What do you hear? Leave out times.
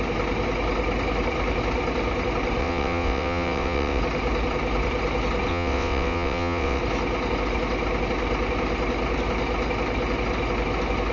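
Steady mechanical hum of an engine running at idle.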